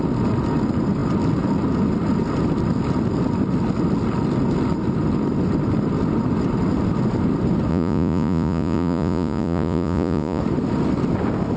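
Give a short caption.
Steady wind rush and road rumble picked up by a handlebar-mounted GoPro Hero 2 in its housing as the bicycle rolls along a paved road.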